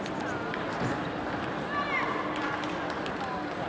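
Busy table tennis hall din: a background of many voices, scattered light clicks of celluloid balls from other tables, and a few short shoe squeaks on the sports floor.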